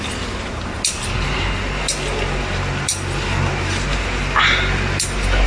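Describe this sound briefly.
Tender shoot tips being picked off chili and vegetable plants.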